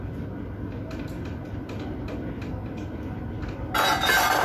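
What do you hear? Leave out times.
Small hard objects being handled and set down: scattered light clicks and knocks.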